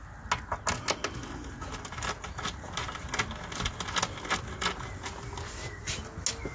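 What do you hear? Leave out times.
Hands working at a car's throttle body in the engine bay: scattered light clicks and taps of small metal and plastic parts being handled.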